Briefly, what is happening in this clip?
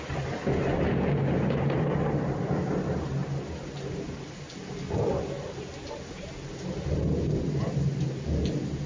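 Thunder rumbling over steady rain.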